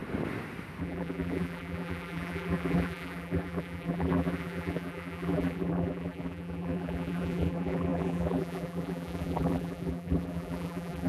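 Wind buffeting the microphone in uneven gusts over the rush of water from a moving ferry's wake.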